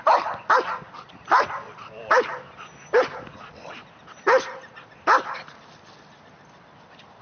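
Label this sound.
dog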